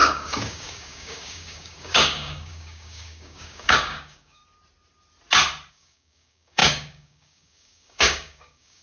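A series of six heavy thuds at a steady pace, about one every second and a half, each dying away quickly.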